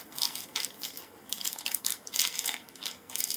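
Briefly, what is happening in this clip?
Packaging crinkling and crackling as it is handled, a quick irregular run of small faint crackles.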